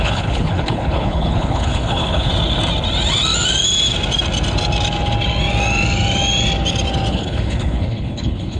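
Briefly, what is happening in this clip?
Tamiya Blackfoot electric RC monster truck driving.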